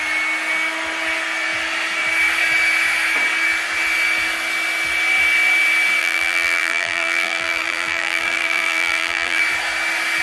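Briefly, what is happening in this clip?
Revlon One-Step hair dryer brush switched on.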